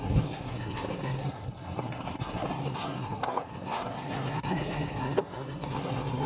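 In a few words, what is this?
tricycle ride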